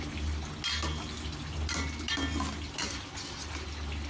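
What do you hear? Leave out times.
Metal tongs and a spoon clinking and scraping against a stainless steel mixing bowl as a wet glass-noodle salad is tossed and served, with scattered sharp clinks over soft, wet stirring.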